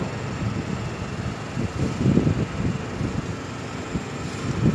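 Steady background hum, with a few dull knocks of hand work around two seconds in and again near the end as a locking pin is fitted into the belt tensioner plate.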